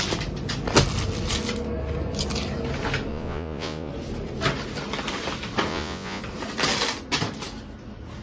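Rustling of pashmina suit fabric and its plastic packing as the suit is unpacked and unfolded, with soft crinkles and light knocks scattered through at irregular moments.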